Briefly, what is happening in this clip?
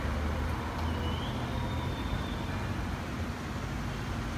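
Steady low rumble of a Boeing 777-200ER's jet engines as the airliner climbs out overhead.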